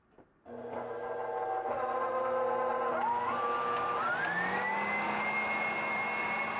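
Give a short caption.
Metal clinks and knocks as a stainless steel bowl and wire whip are fitted to a KitchenAid Professional 600 stand mixer.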